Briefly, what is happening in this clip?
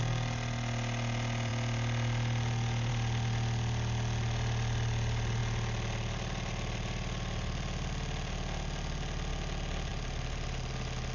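Half-inch stubby cordless impact wrench with a T50 Torx bit hammering on the steering wheel's retaining bolt.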